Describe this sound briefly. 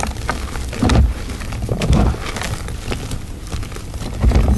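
Dried Ader gym chalk hearts, made of only chalk and water, being crushed and crumbled.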